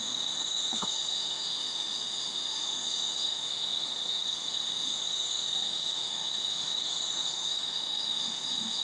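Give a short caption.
Chorus of night-calling insects.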